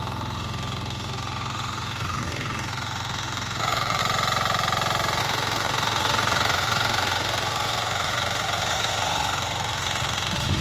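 Engine of a Branco walking tractor running steadily as the machine drives across the field, louder from about four seconds in.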